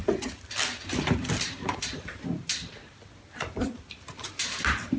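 Border collie puppies playing on a tile floor: scattered clicks and knocks of paws and plastic toys, with a few brief small puppy sounds and one sharper knock near the end.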